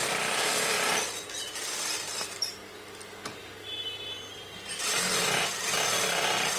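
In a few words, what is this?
sewing machine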